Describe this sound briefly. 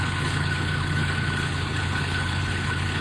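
An off-road 4x4's engine idling steadily.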